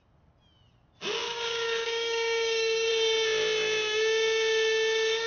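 Cordless drill starting about a second in with a quick spin-up, then running at a steady high whine as it drives a screw through a plywood window board.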